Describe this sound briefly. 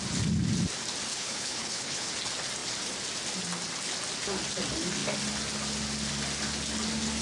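Heavy rain falling steadily in a thunderstorm.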